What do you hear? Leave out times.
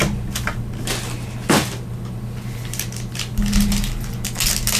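Plastic wrapping on a box of Panini Mosaic Fast Break basketball cards being torn and crinkled as it is opened, with a few knocks from handling the box.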